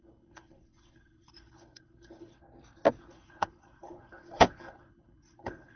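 Handling knocks and clicks as a camera is moved and set down on a hard kitchen countertop: four sharp knocks in the second half, the third the loudest, over a steady low hum.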